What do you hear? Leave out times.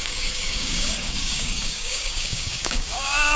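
Strong wind buffeting the microphone of a moving camera, over BMX tyres rolling on concrete.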